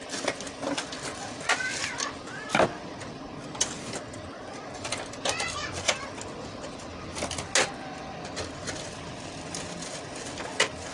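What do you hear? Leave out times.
Scattered sharp clicks and knocks of a screwdriver and hand working a gas heater's ceramic burner plate into its sheet-metal housing, about half a dozen spread out.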